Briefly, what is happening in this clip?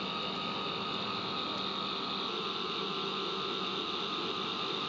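A small electric motor running steadily, a constant hum with a higher whine over it and a few faint clicks.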